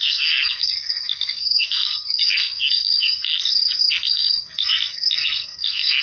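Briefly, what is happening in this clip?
A chorus of frogs calling in repeated pulsed bursts over a steady, high-pitched trilling of crickets.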